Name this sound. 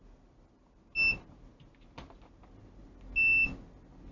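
multimeter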